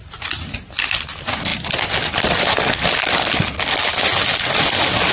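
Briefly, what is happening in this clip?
Thin clear plastic bags crinkling and rustling in irregular crackles as a small grip-seal bag is pushed into a larger plastic bag.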